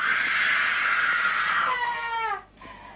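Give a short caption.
A young woman screaming while being held down: three long, high screams.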